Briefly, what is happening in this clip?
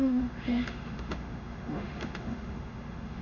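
A young child's wordless vocalizing.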